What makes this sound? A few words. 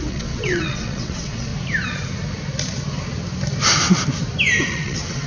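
bird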